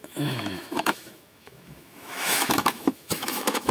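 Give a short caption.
Hard plastic drill carrying case being unlatched and opened.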